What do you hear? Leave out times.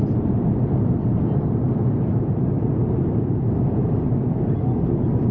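Steady cabin noise of an Airbus A350-900 in flight: a constant low rushing hum of engines and airflow, unchanging throughout.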